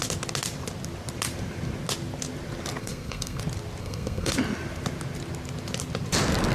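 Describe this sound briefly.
Wood campfire crackling with many sharp pops.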